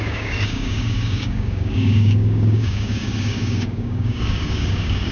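Small electric power screwdriver motor running continuously with a low hum, its load changing a few times, as it backs out the tool's housing screws.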